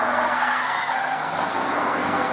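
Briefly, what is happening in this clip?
Sports cars passing one after another at speed. The engines rev hard, and the pitch climbs and drops through gear changes and throttle lifts. The sound switches abruptly several times as one car gives way to the next.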